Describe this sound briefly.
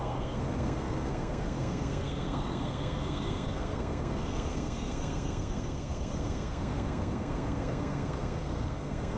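Kawasaki ZX1000 (Ninja 1000) inline-four motorcycle cruising at road speed, its engine running at a steady note under heavy wind rush on the microphone.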